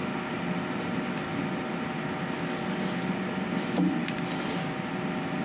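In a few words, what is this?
plastic clip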